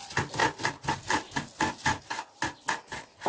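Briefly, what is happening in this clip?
Small kitchen knife finely chopping spring onion greens directly on a stone countertop.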